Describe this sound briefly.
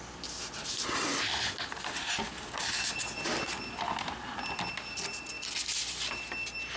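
Handling noise: a paper instruction sheet rustling and crinkling as it is picked up and unfolded.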